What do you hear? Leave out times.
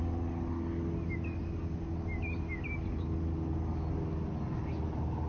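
Low steady mechanical rumble that swells and eases slightly, with small birds chirping briefly in short groups several times.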